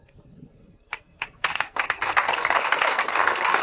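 Audience applauding: a couple of single claps about a second in, then from about one and a half seconds the applause fills in thick and keeps going.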